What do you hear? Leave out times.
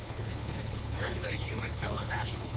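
Heavy wrecker truck's diesel engine pulling up a steep, winding grade, heard from inside the cab.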